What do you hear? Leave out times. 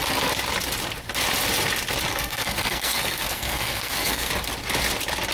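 Plastic bags rustling and crinkling steadily as clothes and fabric are pulled out and handled.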